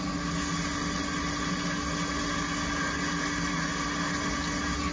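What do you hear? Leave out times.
YORNEW benchtop CNC milling machine's spindle running while an end mill cuts a finned aluminium housing under flood coolant spray.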